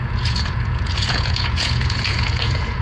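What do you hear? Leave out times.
Plastic piping bag crinkling and crackling in the hands as stiffening hot-process soap is squeezed out through the metal tip.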